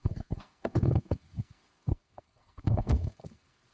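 Handling noise: a run of loud, irregular dull thumps and knocks, bunched in the first second and a half, one alone about two seconds in, and another bunch around three seconds.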